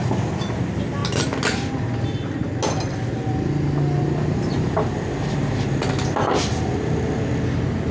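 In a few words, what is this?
hand tools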